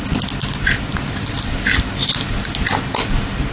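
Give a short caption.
Handling noise from a small plastic display case and a corked glass vial being turned in the fingers: scattered light clicks and taps.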